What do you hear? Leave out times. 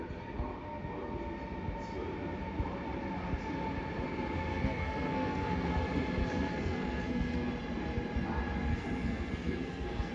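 A passenger train moving through the station.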